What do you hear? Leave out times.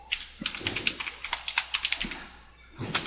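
Computer keyboard typing.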